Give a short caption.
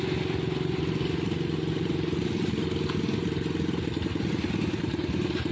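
Motorcycle engines idling and running together, a steady low pulsing throughout.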